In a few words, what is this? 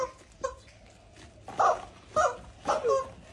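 rubber chicken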